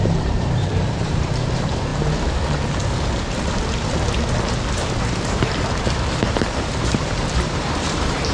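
Steady rain falling on a wet street, an even hiss with a few sharp ticks of drops about six and a half seconds in.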